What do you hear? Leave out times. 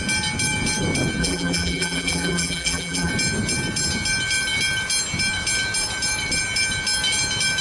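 Westinghouse Hybrid level-crossing bells start up suddenly and ring continuously in a rapid, even run of ringing strokes. They are the warning that a train is approaching the crossing.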